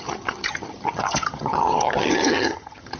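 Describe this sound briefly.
Close-miked eating sounds: a man slurping cheese-coated spicy noodles and chewing them with wet mouth smacks and many small clicks.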